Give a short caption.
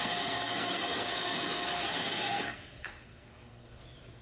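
Comet vertical knee mill's spindle running with a steady whine.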